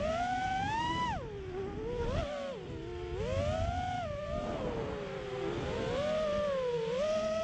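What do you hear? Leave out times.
Racing quadcopter's four Emax 2205 2600kv brushless motors spinning three-blade propellers: a buzzing whine that rises and falls in pitch constantly with the throttle, dipping sharply a few times. Low wind rush on the onboard camera's microphone runs underneath.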